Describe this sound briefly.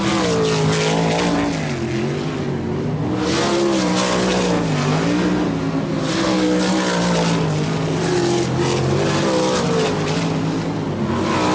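Race car engines running laps on a dirt oval, their pitch rising and falling again and again as the cars come off and back onto the throttle.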